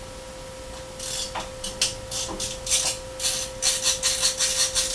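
Hand tool loosening the screws and clamps on a Yamaha TTR125's carburetor: a run of short metallic clicks and scrapes, sparse at first and then about three a second.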